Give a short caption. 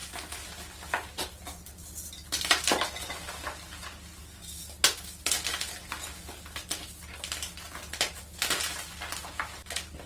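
Gym chalk being crushed and crumbled by hand.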